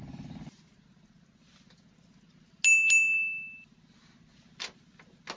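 A low hum cuts off under a second in. About two seconds later a small bell-like ding is struck twice in quick succession and rings away for about a second.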